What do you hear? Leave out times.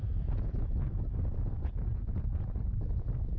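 Heavy wind buffeting on the microphone of a motorcycle at road speed, with the bike's engine and tyre noise underneath.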